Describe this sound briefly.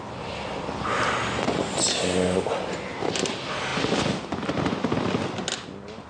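Hands rubbing and pressing into a bare back during deep-tissue massage, with irregular rustling throughout. Short murmured vocal sounds break in.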